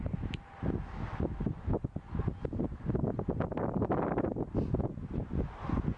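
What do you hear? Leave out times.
Wind buffeting the microphone in irregular gusts, a rumbling noise that swells and drops throughout.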